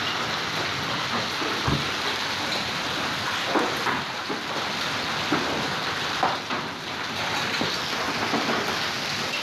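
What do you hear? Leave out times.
A hailstorm, hailstones and rain beating down on paving stones in a dense, steady clatter of many small hits.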